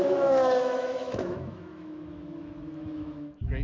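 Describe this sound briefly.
Performance car engines accelerating out of the pit lane onto the track, the pitch climbing and dropping through gear changes as the cars pull away.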